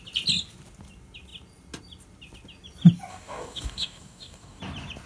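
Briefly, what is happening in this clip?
Several young feathered chicks peeping, with many short high peeps and softer, lower trilling calls in between.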